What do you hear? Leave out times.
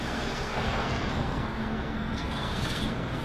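A 2009 Mini Cooper S John Cooper Works' turbocharged 1.6-litre four-cylinder engine idling steadily.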